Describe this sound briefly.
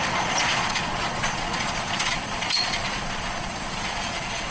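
Farm machinery working in the hay field, heard as a steady mechanical clatter with light ticks and clicks scattered through it.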